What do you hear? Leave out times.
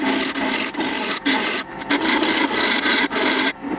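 Gouge cutting a spinning wood blank on a wood lathe: a scraping, hissing cut made in many short, uneven strokes.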